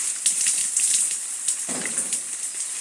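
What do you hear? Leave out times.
Pond water dripping, trickling and splashing as a fine current net is drawn up by hand in shallow water.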